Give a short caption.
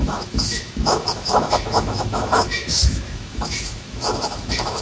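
A pen writing on paper: faint, short strokes one after another.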